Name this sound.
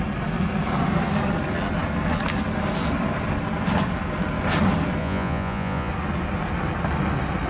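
torch flame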